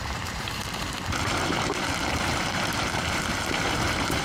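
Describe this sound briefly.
Crocodile meat with peppers and onions sizzling in a wok over an open wood fire, with a few sharp crackles.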